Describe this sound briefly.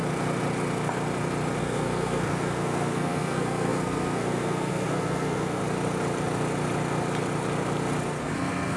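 An engine running steadily.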